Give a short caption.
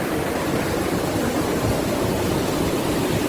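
A swollen river rushing through rapids over a rock ledge.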